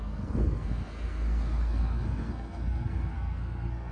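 Semi truck's diesel engine pulling away with a deep rumble that swells about a second in and then slowly eases as the truck moves off.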